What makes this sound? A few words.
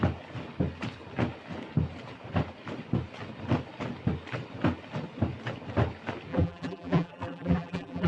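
tofu curds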